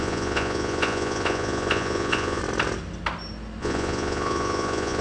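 Jackhammer hammering with a fast rattle and a regular clank about twice a second. It stops about two and a half seconds in and starts again a second later, with two short beeps near the end.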